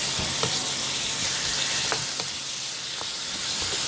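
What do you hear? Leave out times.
Chunks of raw pork belly sizzling in hot oil in a nonstick pan as they are sautéed and stirred with a wooden spatula, with a few light knocks.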